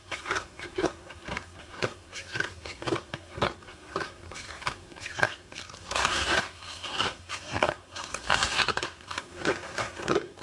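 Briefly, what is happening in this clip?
Close-miked crunching of crushed ice being bitten and chewed: a dense run of sharp crunches.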